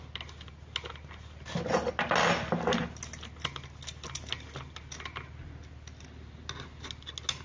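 Scattered metal clicks and clinks of a splined freewheel tool and wrench working a screw-on freewheel as it is tightened onto a Bafang 500 W rear hub motor, with a louder metallic clatter about two seconds in.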